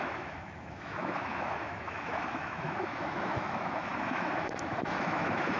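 Water washing in waves, a rushing that swells and fades, with two sharp knocks about four and a half seconds in.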